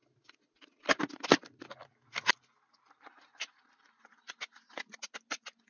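Sharp plastic clicks from handling the electric lunch box's lid, about a second in and again near two and a half seconds, then a run of light ticks of a fork in the food-filled stainless steel container.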